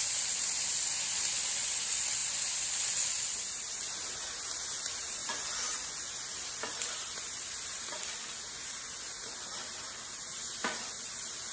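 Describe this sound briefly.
Onions, bell peppers and mushrooms sizzling on a Blackstone flat-top griddle as they are stirred with a spatula.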